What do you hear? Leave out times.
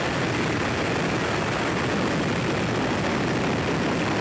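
Freefall wind rushing over the camera's microphone during a skydive: a loud, steady rush of air.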